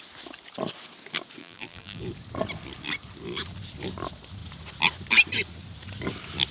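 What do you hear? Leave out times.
Black sow and her piglets grunting as she lies down to nurse them.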